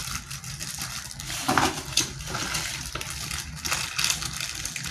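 Clear plastic wrapping crinkling and rustling in the hands as it is handled and unwrapped, in irregular bursts with a few sharper crackles.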